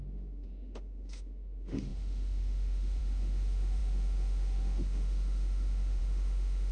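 Car engine running, heard from inside the cabin as a deep, steady rumble that gets louder about two seconds in and then holds. A few sharp clicks come before the rumble swells.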